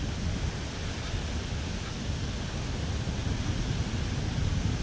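Steady wind rumbling on the microphone, mixed with surf washing on the beach.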